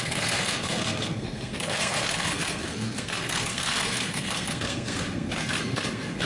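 Rapid, overlapping clicks of several DSLR camera shutters, fired in quick strings of shots.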